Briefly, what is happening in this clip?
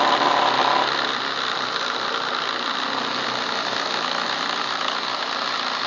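24-volt battery-powered 6-inch mini chainsaw cutting through a wooden branch.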